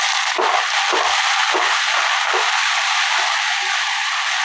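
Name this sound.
frying onions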